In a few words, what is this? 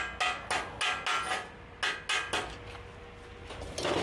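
hammer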